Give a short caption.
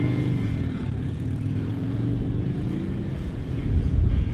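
Harley-Davidson police motorcycles' V-twin engines running at low speed, their pitch rising and falling with small throttle changes as the bikes are worked through a tight cone course. A couple of sharp clicks are heard.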